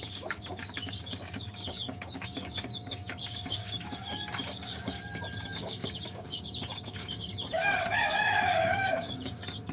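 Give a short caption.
Desi chicks, about six weeks old, peeping continuously in a flock.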